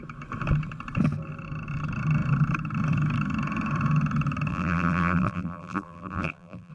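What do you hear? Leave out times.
Mountain bike riding noise on an action camera: a loud, steady rush of wind and tyres with a constant low hum.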